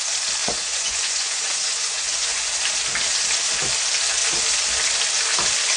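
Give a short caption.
Cooking oil in a wok sizzling, growing steadily louder as it heats up for deep-frying. A few light clicks of a fork against a glass mixing bowl are scattered through it.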